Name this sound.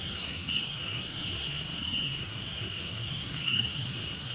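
insects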